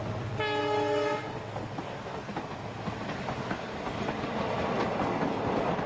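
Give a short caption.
Diesel locomotive passing close by with a deep engine drone.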